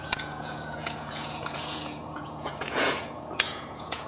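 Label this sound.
cat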